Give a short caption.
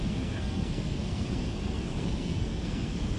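Steady rushing noise of water flowing through a concrete weir, with faint short chirps now and then.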